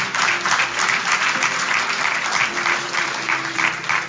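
Audience applauding: a steady, dense clatter of clapping that dies away near the end.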